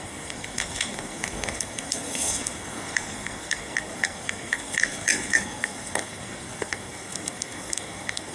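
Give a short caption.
Small hand-tool handling while rigging a wooden ship model: a snip of cutting nippers trimming a line, scratchy rustling, and scattered light clicks of the tools against the wooden hull.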